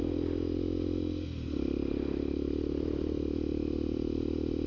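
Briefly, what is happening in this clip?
Motorcycle engine running steadily while riding along a dirt road, heard from on the bike.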